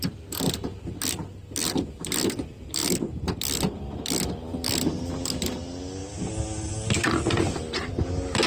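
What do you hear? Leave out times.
Socket ratchet wrench clicking as it loosens a headlight mounting bolt.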